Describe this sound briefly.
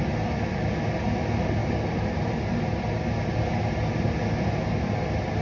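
Steady drone of a tugboat's engine heard from on board, a dense low rumble with a constant hum.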